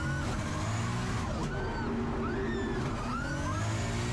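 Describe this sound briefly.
Formula Drift car's engine revving hard through a drift, heard from inside the cockpit.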